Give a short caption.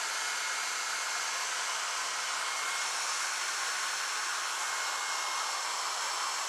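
Small handheld electric hair dryer running steadily, blowing air into the fur of a squirrel mount, with a thin steady whine over the rush of air.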